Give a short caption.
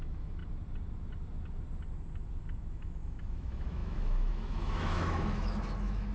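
Mazda ND Roadster on the move, heard from the driver's seat: a steady low rumble of engine and road noise.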